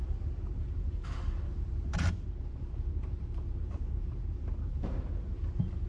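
Steady low rumble of background room noise with a few scattered knocks and clicks. The loudest, a sharp knock, comes about two seconds in.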